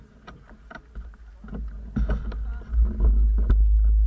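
Wind buffeting the microphone in a heavy low rumble that swells about three seconds in, with scattered clicks and knocks.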